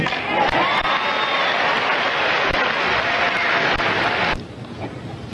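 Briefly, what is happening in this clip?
A tennis rally.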